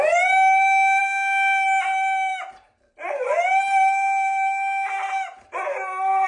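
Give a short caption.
A husky howling.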